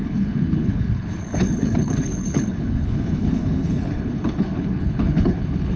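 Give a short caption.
Electric streetcar running on the track: a steady low rumble of motors and wheels, with repeated clicks as the wheels cross rail joints.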